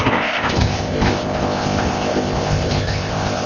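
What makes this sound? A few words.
car engine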